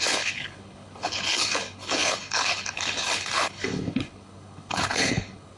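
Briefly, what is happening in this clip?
Crisp cabbage leaves being torn and broken apart by hand, crunching and crackling in irregular bursts with a few sharper snaps.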